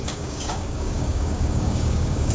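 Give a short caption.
Inside a moving route bus: the diesel engine runs under road noise.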